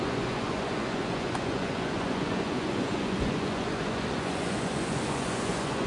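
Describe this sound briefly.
Distant steady rushing roar of a Boeing 777's Pratt & Whitney PW4000-series turbofan engines as the airliner flares and touches down on a wet runway.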